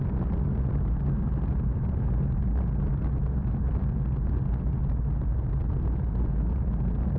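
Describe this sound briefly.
Light aircraft's engine and propeller droning steadily in flight, heard from a camera mounted outside under the wing, with heavy wind rush on the microphone.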